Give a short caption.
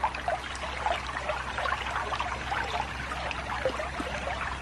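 Shallow creek trickling steadily over a small riffle.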